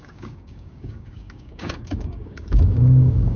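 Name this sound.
car engine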